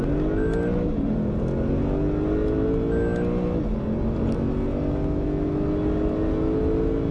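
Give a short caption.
Sports car engine accelerating at full throttle from a launch.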